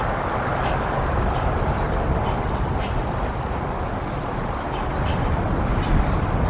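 Outdoor wind rumbling and hissing on the microphone, with small birds giving short, faint chirps every second or so in the background.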